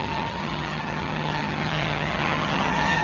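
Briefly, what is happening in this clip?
Renault 16's engine running hard at speed, with road noise.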